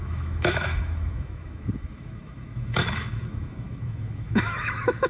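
Two sharp cracks about two and a half seconds apart over a low steady rumble. Near the end comes a short burst of clattering that cuts off suddenly.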